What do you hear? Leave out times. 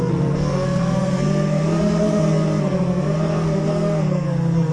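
FPV racing quadcopter's motors and propellers buzzing, heard through the onboard camera.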